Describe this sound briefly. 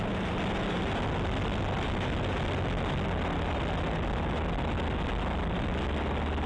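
Ford Model A Speedster's four-cylinder engine at racing speed, heard on board: a loud, distorted engine note whose pitch falls and climbs again several times as the revs drop and build through the laps.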